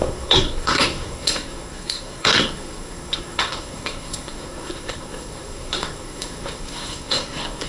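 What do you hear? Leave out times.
Irregular light metallic clicks and taps of hand tools on a motorcycle's swingarm pivot while its pinch bolt is loosened.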